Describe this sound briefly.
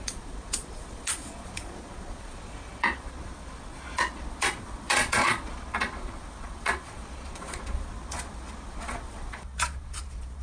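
Scattered small clicks and taps of a hex key and metal parts as a mist-coolant mixer block is screwed onto a CNC machine's carriage.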